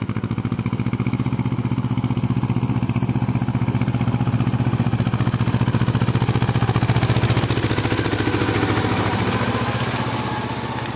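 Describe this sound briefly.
A Mahindra Jivo 245 mini tractor's 24 hp diesel engine runs under load while it pulls a rotavator through flooded paddy mud. The engine note rises and falls a few times and grows louder as the tractor comes close.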